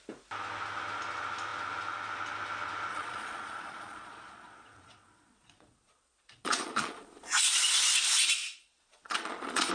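A metal-working lathe's motor starts with a steady hum, runs for about three seconds and winds down. Then come two loud spells of clattering and rattling.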